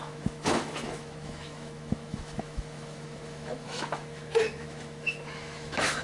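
Scuffling of bodies on a carpeted floor: scattered knocks and thuds, the loudest about four seconds in, over a steady low hum. Near the end there is a short groan.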